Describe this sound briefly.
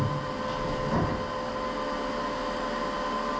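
Steady mechanical running noise with a constant whine, as from a fan or motor-driven machine.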